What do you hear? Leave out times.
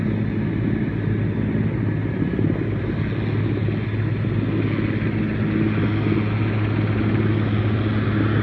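Helicopter hovering with a load slung beneath it.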